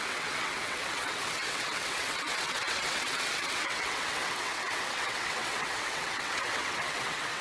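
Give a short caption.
Steady roar of tsunami surf and rushing seawater surging over the reef and flooded shore.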